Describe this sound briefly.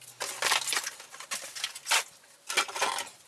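A toy blaster being unpacked from its cardboard box: irregular rustling, scraping and clicking of cardboard and plastic packaging, with loose parts clattering on a table.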